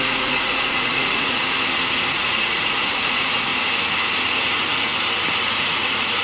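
Steady air hiss from a running air-cooled fiber laser marking machine, even and unchanging throughout.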